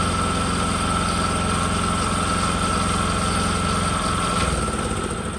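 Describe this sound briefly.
Engine-driven dredge pump running steadily with a high whine.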